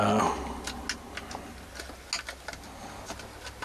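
Scattered light clicks and taps of hands handling small metal parts and wiring under a truck dash, about one or two a second, after a brief murmur of voice at the start.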